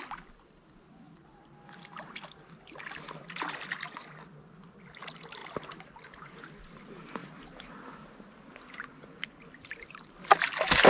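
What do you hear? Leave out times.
Water sloshing and splashing in a few short irregular bursts.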